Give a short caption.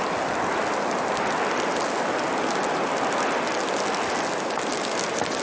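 Steady outdoor rushing noise.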